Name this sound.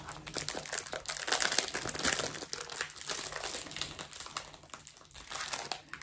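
plastic wrapping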